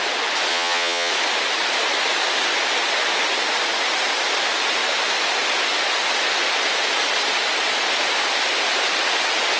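Giessbach Falls, a tall mountain waterfall, pouring onto rocks: a steady, unbroken rush of falling water with little deep rumble.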